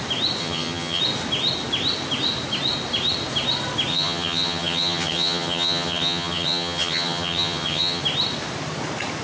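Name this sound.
bird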